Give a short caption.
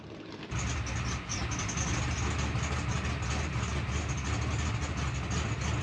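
Big-block V8 engine of a drag-race Camaro revving up in rising pitch. It drops away briefly.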